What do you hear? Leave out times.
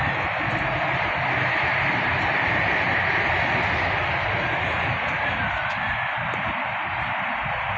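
Steady outdoor background noise.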